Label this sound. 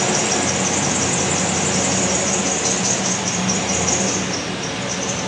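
car engine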